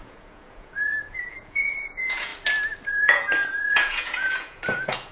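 A person whistling a simple tune in short held notes, starting about half a second in, with several sharp clinks and knocks of dishes and utensils being handled.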